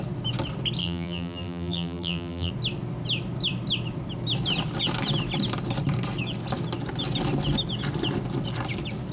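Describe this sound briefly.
Silkie chicks, four days old, peeping.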